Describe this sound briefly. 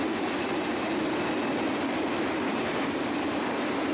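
Container freight train wagons rolling past close by: the steady, loud running noise of steel wheels on the rails, with a faint high wheel squeal.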